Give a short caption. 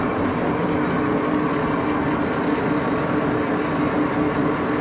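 Axelson gear-head lathe running steadily with a long steel bar in the chuck: a constant gear whine over machine noise.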